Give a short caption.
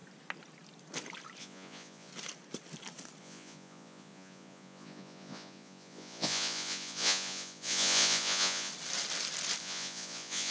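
A person handling stones and wood in and beside a shallow rocky creek. Scattered knocks, clicks and footsteps sound over the creek's faint steady trickle.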